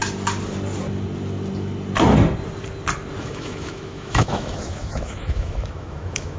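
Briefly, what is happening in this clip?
Kitchen food-preparation clatter: a string of sharp clinks and knocks from a stainless steel bowl, utensils and a wooden chopping board.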